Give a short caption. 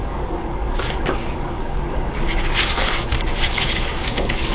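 Pages of a thick hardcover book turned by hand: paper rustling and swishing.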